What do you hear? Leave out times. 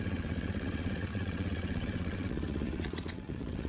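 KTM dirt bike engine running on a stand with the rear wheel spinning, being test-run to check that a JB-Weld repair of its magnesium engine cover holds oil.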